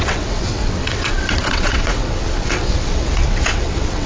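Computer keyboard typing: a quick, irregular run of key presses about a second in, with a few single keystrokes after it.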